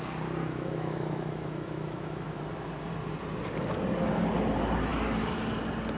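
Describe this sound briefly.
Road traffic.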